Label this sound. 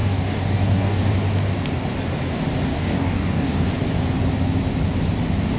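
ferry engine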